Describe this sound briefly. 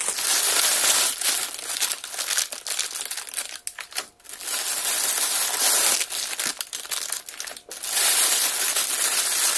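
Bubble wrap and clear plastic packaging crinkling and rustling as it is unwrapped by hand, in several stretches broken by short pauses.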